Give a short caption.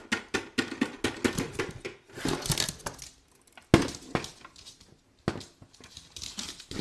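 Small dog barking and yapping in short bursts at a kitchen scale, mixed with runs of rapid clicks and knocks.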